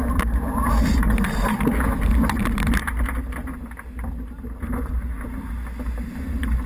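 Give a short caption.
Wind buffeting the microphone in a low, gusting rumble over water rushing and splashing along the hull of a J80 racing sailboat sailing fast and heeled in a strong breeze. Irregular sharp knocks come through the rush.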